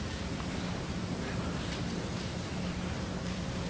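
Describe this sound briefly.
Steady hiss with a faint low hum under it, the room tone and noise floor of an auditorium recording.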